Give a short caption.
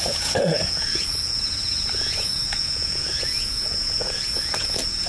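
Insects calling in a steady, high-pitched drone, with a few scattered knocks and clicks on top.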